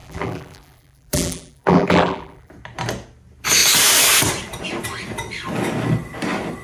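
Knocks and clatter of parts being handled on a wooden workbench. About three and a half seconds in comes a short blast of compressed-air hiss, lasting under a second, as the air line to a model vertical steam engine is worked, followed by lighter handling sounds.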